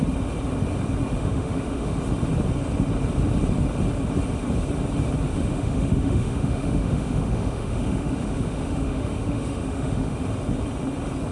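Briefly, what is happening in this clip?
Steady wind rush over the microphone of a camera mounted low on a moving bike, with a low rumble of tyres on the asphalt.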